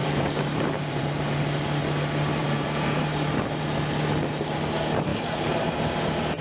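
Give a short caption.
Side-by-side off-road utility vehicle driving over a rough dirt track. Its engine hums steadily under a constant rumble of wind and tyre noise, with a couple of sharp knocks from bumps.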